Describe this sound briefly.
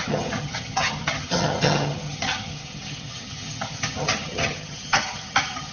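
Diced raw chicken and garlic frying in olive oil in a steel frying pan, sizzling, while a metal spoon stirs them, clinking and scraping against the pan at irregular intervals.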